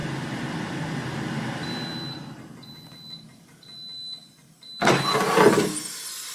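Dreo ChefMaker air fryer's fan whirring steadily, then winding down as the cooking program ends, while four short high beeps signal the cycle is finished. About five seconds in, the drawer is pulled out with a loud clunk and scrape.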